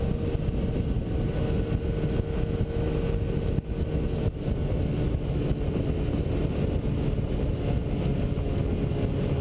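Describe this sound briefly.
Honda Elite 80 scooter's small single-cylinder four-stroke engine running at a steady cruise.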